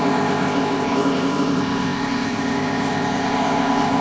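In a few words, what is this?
goal horn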